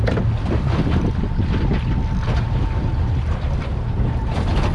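Small boat's 50 hp outboard motor running steadily under way, with wind buffeting the microphone and water washing along the hull.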